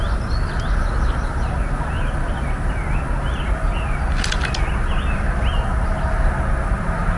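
Small birds chirping with many short rising and falling calls, over a low steady rumble. Two sharp clicks come a fraction of a second apart about halfway through.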